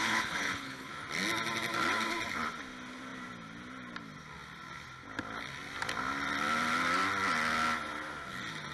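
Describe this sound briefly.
Dirt bike engine revving up and dropping back over and over as the rider accelerates, shifts and backs off through the track's turns and straights, heard from a helmet-mounted camera.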